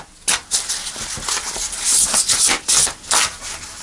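A chunky deck of oracle cards being shuffled by hand: irregular rustling and short clicks of cards knocking together, the sharpest a little past three seconds in.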